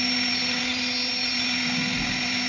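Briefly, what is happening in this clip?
CNC router spindle running at a steady pitch with a constant whine, its small straight bit routing grooves into a solid wood door panel.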